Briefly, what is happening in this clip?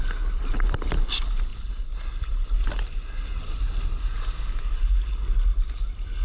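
Sea water sloshing and splashing around a stand-up paddleboard moving through choppy surf, with repeated sharp splashes and a constant low wind rumble on the microphone.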